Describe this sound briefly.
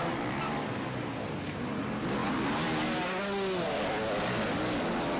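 Motocross bikes' engines revving up and down as the bikes ride through the corners, the pitch rising and falling several times as each one opens and shuts the throttle.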